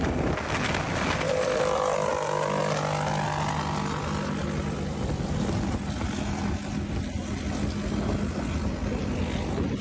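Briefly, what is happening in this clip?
Off-road race motorcycle's engine running as the bike is ridden along a paved road, with wind rushing over the microphone.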